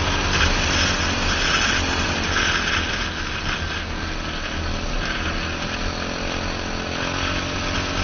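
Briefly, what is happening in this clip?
2003 Yamaha Grizzly 660 ATV's single-cylinder four-stroke engine running under way on a trail, its pitch rising and falling with the throttle.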